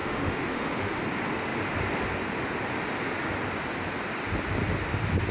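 Steady wash of ocean surf with wind blowing across the microphone.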